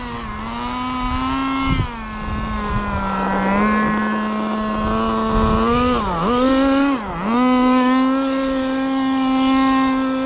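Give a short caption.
Kyosho FW06 1/10 nitro touring car's small glow engine running at high revs while the car is driven. Its pitch keeps dipping as the throttle is eased and climbing again under acceleration.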